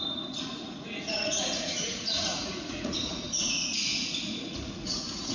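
A basketball bouncing on a hardwood gym floor, roughly once a second, over the murmur of a large hall. A short, steady high whistle blast ends about half a second in.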